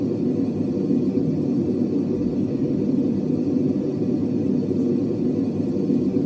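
A steady low rumbling noise that runs on without a break or change.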